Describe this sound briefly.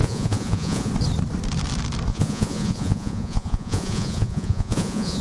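Starmine firework barrage: aerial shells bursting in quick succession, a dozen or so sharp bangs and booms at uneven intervals over a continuous low rumble.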